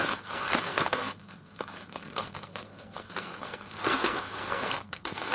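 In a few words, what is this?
plastic packaging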